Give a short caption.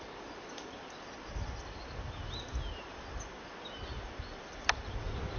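Rural outdoor ambience: a steady hiss with scattered short, high bird chirps and a few sharp clicks.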